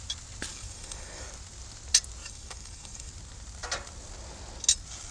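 Chicken sizzling on a wire grill grate over lump charcoal: a steady faint hiss broken by four short sharp clicks, the loudest about two seconds in.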